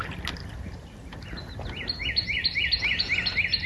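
A bird calling a quick series of about ten short, high whistled notes, roughly four a second, starting about one and a half seconds in, over a faint low background noise.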